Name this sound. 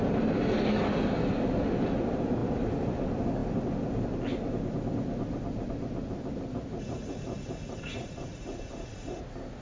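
car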